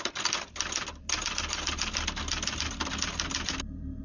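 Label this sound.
typewriter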